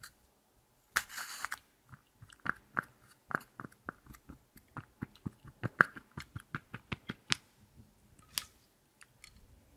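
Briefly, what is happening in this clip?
Pressed powder being scraped and crushed inside its compact with a thin metal tool.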